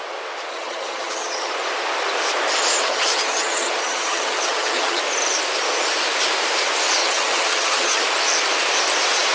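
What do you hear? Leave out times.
A huge flock of starlings swirling close by.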